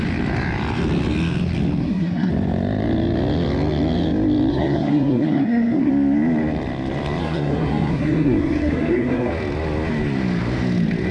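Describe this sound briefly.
Motocross bike engine heard from on board, revving up and down through the gears under hard acceleration.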